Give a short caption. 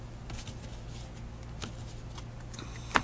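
Trading cards handled by hand: faint rustling and sliding.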